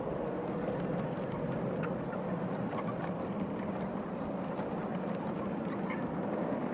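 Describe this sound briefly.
G scale model hopper cars rolling past on garden railway track: a steady rumble of wheels running on the rails, with a few light clicks.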